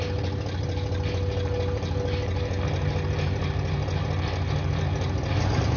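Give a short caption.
Freshly rebuilt Ford 360 FE V8 engine running steadily with a low rumble.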